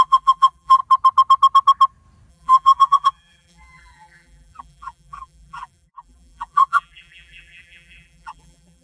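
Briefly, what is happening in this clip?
Lineated barbet nestling calling from its tree-hole nest while it waits to be fed. A loud, fast run of sharp repeated notes opens the clip, and shorter runs and single notes follow on and off.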